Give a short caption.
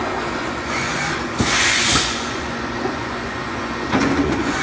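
Mazak VTC-16B vertical machining center running, its column and spindle head traversing along the table. A steady machine hum with a rising-and-falling motor whine, broken by several sudden clanks and short hissing bursts as the sliding steel way covers move.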